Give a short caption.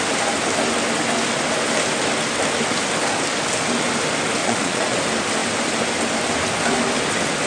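Heavy rain falling steadily: a dense, even hiss of drops that keeps up without let-up.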